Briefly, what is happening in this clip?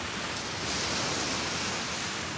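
Small waves breaking and washing up a pebble beach.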